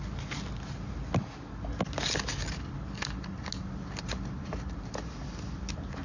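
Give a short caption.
Scissors cutting paper and paper being handled: scattered snips, rustles and a few sharp clicks, over a steady low hum.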